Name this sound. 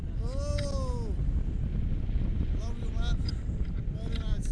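wind noise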